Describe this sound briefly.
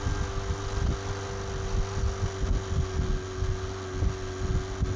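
Outboard motor running at cruising speed, pushing an aluminium jon boat, with irregular thumps of the hull on the water.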